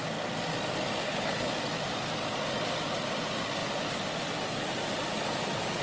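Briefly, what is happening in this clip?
Vintage farm tractors pulling corn pickers through standing corn: engines running steadily under load with the pickers' machinery working as the elevators carry ears into the wagons.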